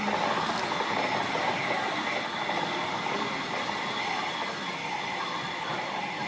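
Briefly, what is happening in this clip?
A train running along the tracks.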